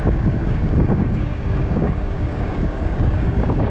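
Steady wind rush and road rumble from a bicycle rolling along an asphalt road, heavy in the low end.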